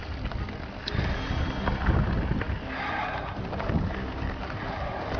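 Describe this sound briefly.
Mountain bike rolling along a dirt singletrack, tyres crunching over the trail, with wind buffeting the camera's microphone.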